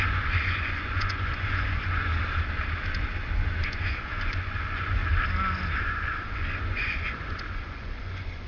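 Steady hiss of snow sliding under a downhill run through powder, over a low wind rumble on the camera microphone. It eases a little near the end.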